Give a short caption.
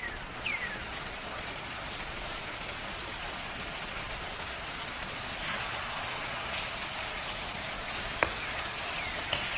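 Chicken pieces sizzling and bubbling in a thin sauce that is cooking down in a frying pan, a steady hiss that grows slightly louder. A few light knocks of a wooden spatula on the pan as the chicken is stirred.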